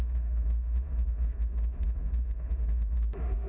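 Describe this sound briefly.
Steady low wind rumble buffeting a handlebar-mounted action camera's microphone as a road bicycle rides along, with scattered light ticks and knocks.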